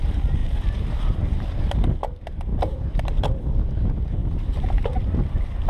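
Wind buffeting a GoPro Hero 3 action camera's microphone and a steady rumble from a cyclocross bike rolling fast over rough grass and dirt. A cluster of sharp clicks and rattles comes about halfway through.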